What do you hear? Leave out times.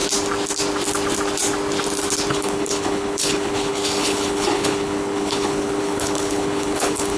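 Thin plastic sheet crackling and clicking irregularly as it is flexed and peeled back from a dried piped icing outline, over a steady low hum.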